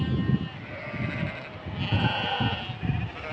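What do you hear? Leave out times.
A large flock of Hissar sheep bleating, many calls overlapping and following one another almost without pause.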